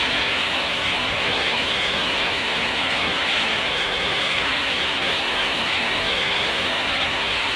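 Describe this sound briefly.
Maize flour mill machinery running: a loud, steady, even roar that does not let up.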